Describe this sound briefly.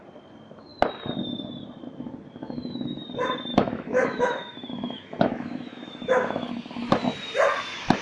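Fireworks display.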